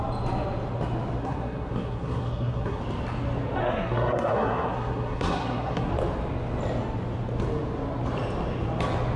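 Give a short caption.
Badminton rallies in a large sports hall: sharp racket hits on the shuttlecock at irregular intervals.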